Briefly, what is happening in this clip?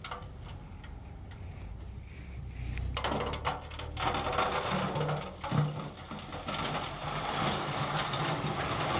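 A load of rock sliding out of a tipped dump truck bed and clattering onto a rock pile: a rushing slide of stones with many sharp knocks.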